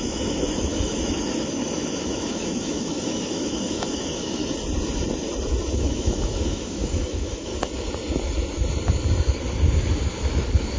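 Wind buffeting the microphone: an uneven low rumble over a steady outdoor hiss, gustier in the second half, with a few faint clicks.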